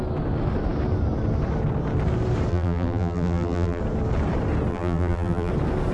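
Strong wind buffeting the microphone: a loud, steady rumble with no letup.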